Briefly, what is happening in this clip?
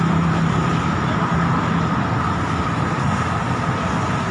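Steady roadside traffic noise from cars and motorcycles passing on a busy road.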